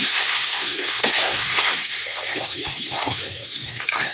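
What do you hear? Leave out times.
Minced garlic, ginger, onion and chili sizzling in hot oil in a wok as they are stirred, with occasional clicks of stirring.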